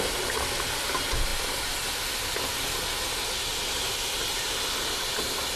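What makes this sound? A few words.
frying food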